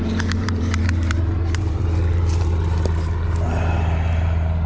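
A steady low engine hum, like an idling motor, runs throughout. A quick run of sharp clicks comes about half a second to one and a half seconds in.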